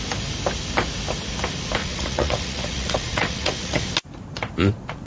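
Footsteps of two people running on hard ground, an even run of sharp steps about three a second over a low rumble. About four seconds in it cuts to fainter steps and a single dull thump.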